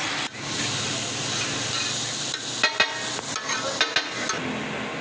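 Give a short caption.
Taka tak meat frying on a hot flat iron griddle (tawa).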